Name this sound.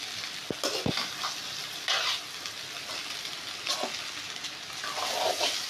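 spatula stirring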